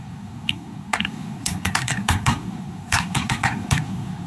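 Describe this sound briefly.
Keystrokes on a computer keyboard typing out an email address, in three quick runs of sharp clicks.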